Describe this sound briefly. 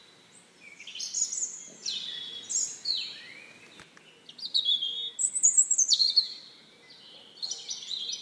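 Birdsong.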